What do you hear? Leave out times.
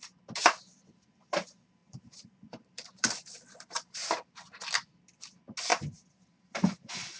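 Cardboard trading-card boxes being opened and wrapped card packs handled on a tabletop: a busy run of sharp clicks, taps and brief crinkling.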